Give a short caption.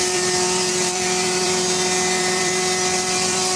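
1974 Wayne wood chipper running at a steady speed, a loud even drone, with a few short sharp cracks as branches go through it and are chipped.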